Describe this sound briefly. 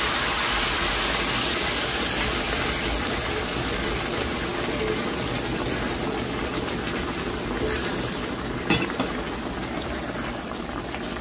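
Chile and tomato sauce sizzling as it is poured from a frying pan into a hot pan of browned chops, the sizzle slowly dying down.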